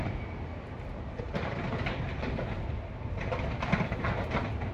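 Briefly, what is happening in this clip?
Fireworks going off.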